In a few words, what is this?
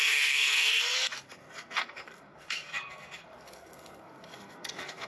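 angle grinder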